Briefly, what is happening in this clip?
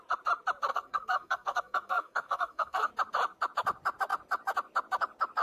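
Chukar partridge calling.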